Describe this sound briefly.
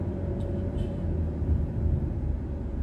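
Car driving, with steady engine and tyre rumble.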